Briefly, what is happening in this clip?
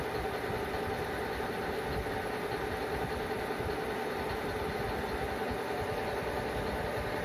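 Metal lathe running near its top speed on a variable-frequency drive, spinning an end mill in its chuck: a steady machine hum made of several tones.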